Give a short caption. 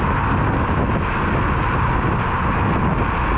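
Steady loud wind rush on a GoPro's microphone while riding an electric scooter at speed, with road noise underneath and no breaks.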